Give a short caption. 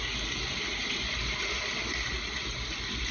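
Jet airliner cabin noise while the plane rolls along the runway, heard from a window seat over the wing: a steady rushing of engines and airflow over a low rumble, with a few faint clicks.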